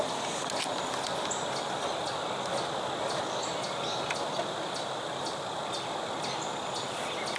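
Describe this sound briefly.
Woodland ambience: a steady hiss with a faint, even high-pitched hum, broken by scattered short sharp clicks and ticks.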